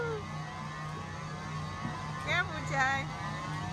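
Steady low machine hum, with two short wavering voice-like sounds about two and a half and three seconds in.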